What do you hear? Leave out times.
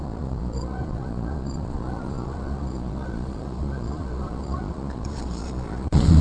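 A flock of geese honking as they fly over: many short scattered calls over a steady low rumble, with a faint regular high chirping behind.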